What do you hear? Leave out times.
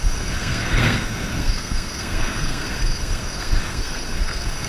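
Wind rumbling on a GoPro's microphone, with uneven low bumps from the camera being handled. Faint high ticks come in small groups throughout.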